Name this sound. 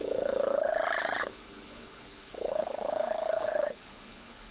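cat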